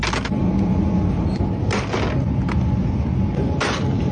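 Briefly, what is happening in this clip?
Scattered sharp clicks and taps of plastic retail packaging and products being handled and lifted from shelf hooks, over a steady low background hum.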